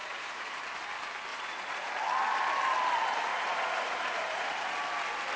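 Studio audience and judges applauding, growing louder about one and a half seconds in.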